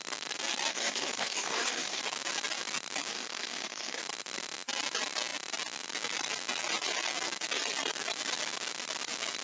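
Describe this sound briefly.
Hand chisel cutting a deep mortise in wood.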